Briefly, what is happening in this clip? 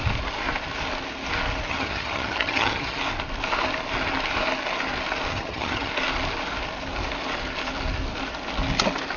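Mountain bike rolling along a dirt road: steady tyre and drivetrain noise with a few sharp clicks and rattles.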